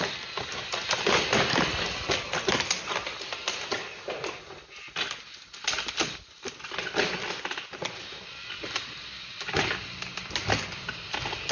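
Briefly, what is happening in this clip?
Irregular footsteps and small knocks on stone flagstones, fairly quiet.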